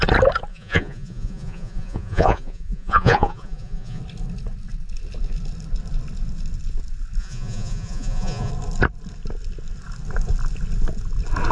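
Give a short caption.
Water sloshing and gurgling around a camera in a waterproof housing as a snorkeler goes from the surface to underwater, with a steady low rumble and many sharp clicks and pops.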